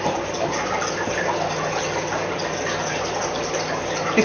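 Steady background hiss with a faint low hum, and a few faint small clicks.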